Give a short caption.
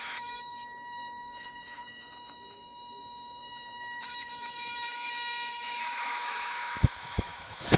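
Small electric starting motor screwed onto the front of a 3D-printed micro jet engine.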